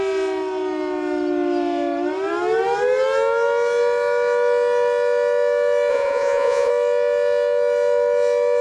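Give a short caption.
Emergency warning siren sounding a two-note chord.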